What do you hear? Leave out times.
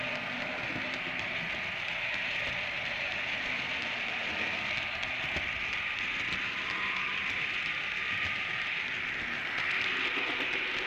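Märklin model train running along the track, heard close up from the moving train.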